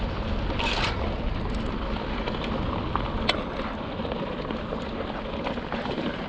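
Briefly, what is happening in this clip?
Hardtail mountain bike rolling along a rocky dirt trail. A steady low rumble of knobby tyres on dirt and gravel mixes with wind on the camera microphone, broken a few times by short sharp rattles or knocks.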